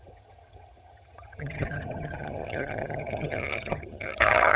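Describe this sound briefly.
Scuba diver breathing underwater through a regulator.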